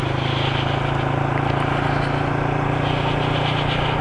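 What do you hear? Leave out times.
Vehicle engine running at a steady speed over road and tyre noise while driving on a rough track.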